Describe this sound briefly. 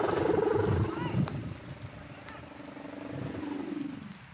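Sendaren (kite hummer) with a 7-metre bow and plastic-film (mika) ribbon humming on a large pegon kite.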